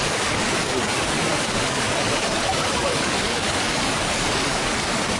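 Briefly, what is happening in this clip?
Steady rush of a tall man-made indoor waterfall, water falling from a height onto rock and a wet floor.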